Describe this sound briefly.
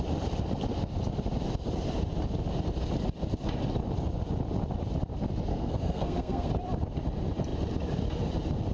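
Steady low rumble and rush of a fishing boat at sea, with wind buffeting the microphone.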